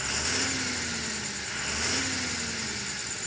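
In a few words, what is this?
truck engine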